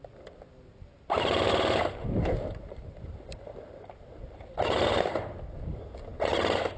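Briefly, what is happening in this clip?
Airsoft rifle firing three short full-auto bursts, a fast rattle of shots.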